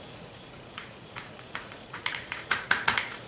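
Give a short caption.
Dry-erase marker writing on a whiteboard.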